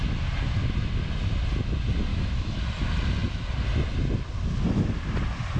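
Wind buffeting the microphone: a low, gusting rumble with a fainter hiss above it.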